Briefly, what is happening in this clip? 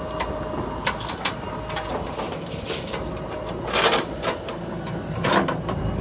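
JCB 3DX backhoe loader's diesel engine running steadily under load while the backhoe digs murum and swings it to the truck. Several sharp clatters come through.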